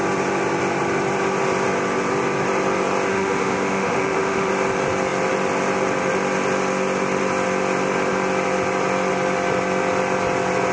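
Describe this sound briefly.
Motorboat engine running steadily at speed under the load of towing a wakeboarder, over the rush of the boat's wake.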